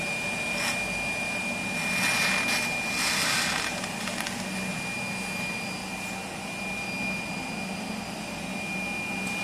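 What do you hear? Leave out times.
Indusbello endodontic aspirator running, a steady suction hum with a thin high whistle over it. A few short hissing bursts break through, the first as the tip draws liquid from the cup.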